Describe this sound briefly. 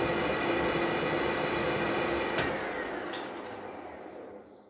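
A manual lathe's spindle and gear train running with a steady whine during a single-point ACME thread-cutting pass.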